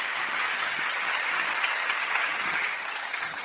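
Audience applauding: a dense patter of many hands clapping that dies away near the end.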